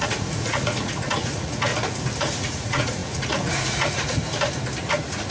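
A clock ticking faintly and evenly, about two ticks a second, in near silence.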